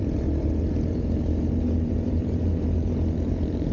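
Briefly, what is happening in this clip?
ATV engine running steadily with a constant low rumble.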